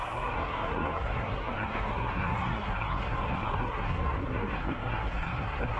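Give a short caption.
Wind rushing steadily over the microphone of an electric scooter riding along an asphalt road.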